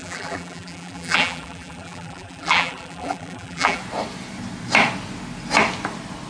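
Small kitchen knife slicing through a peeled golden kiwi and knocking on a wooden cutting board: a string of sharp knocks about once a second, some lighter ones in between.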